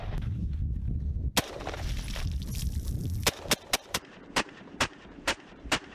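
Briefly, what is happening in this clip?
Semi-automatic AR-15 rifle firing.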